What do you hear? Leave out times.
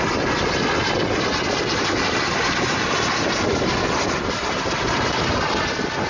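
Steam locomotive, a vintage 4-4-0, working as it pulls its passenger train past, with wind buffeting the microphone.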